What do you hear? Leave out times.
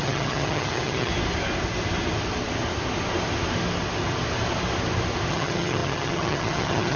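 Automated people-mover train running steadily through a tunnel, heard from inside the car: an even rumble with a low, steady hum that does not change through the stretch.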